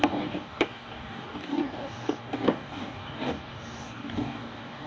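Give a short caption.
Layers of a plastic 3x3 Rubik's cube being turned by hand: irregular sharp clicks and short scraping turns, over a steady background hiss.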